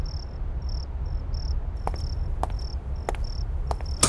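Crickets chirping, short high chirps repeating about two to three times a second over a steady low hum, with a few faint ticks in the second half.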